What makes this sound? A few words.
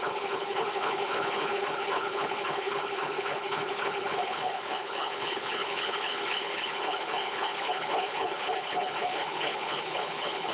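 slitting saw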